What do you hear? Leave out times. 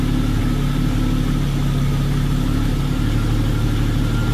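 1984 AMC Eagle's inline-six engine idling steadily on a freshly rebuilt Motorcraft 2150 two-barrel carburetor. A thin steady whine runs over the engine sound.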